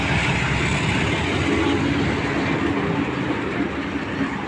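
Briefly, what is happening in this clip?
Passenger train pulling into the station.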